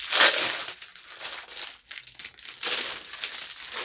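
Plastic packaging crinkling and rustling as an item is handled, loudest about half a second in and picking up again in the last second.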